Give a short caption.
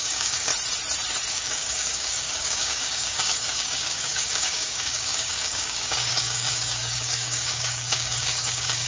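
Salmon fillets frying in a non-stick pan, sizzling steadily.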